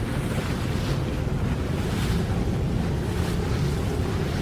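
Motorboat engine rumbling under rushing water, with wind buffeting the microphone in uneven gusts.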